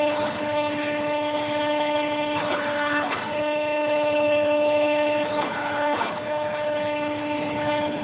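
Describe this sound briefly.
Hydraulic sawdust briquetting press running after switch-on.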